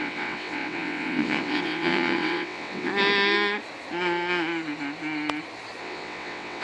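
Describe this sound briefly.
A person's voice imitating a steam engine's whistle: a series of held, steady 'ooh' hoots.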